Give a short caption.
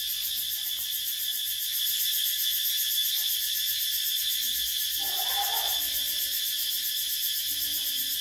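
Steady, high-pitched insect chorus with a fast, even pulse.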